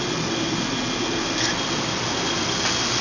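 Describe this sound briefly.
Steady outdoor night ambience: an even hiss with a faint, steady high-pitched tone running through it. No frog is calling.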